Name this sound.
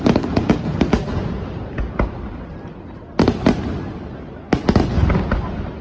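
fireworks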